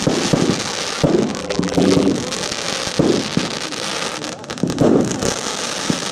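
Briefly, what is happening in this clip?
Aerial fireworks going off: many sharp bangs in quick, irregular succession from shells launching and bursting, over a steady hiss.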